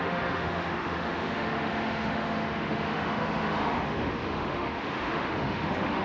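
Mercedes-AMG GT R Pro's twin-turbo V8 with FI exhaust, driving at a steady speed: an even, unchanging mix of engine, tyre and wind noise with a faint low hum that fades about two-thirds of the way in.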